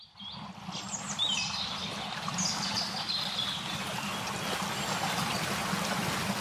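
Running stream trickling steadily, fading in over about a second, with birds chirping in short falling calls, most of them in the first half.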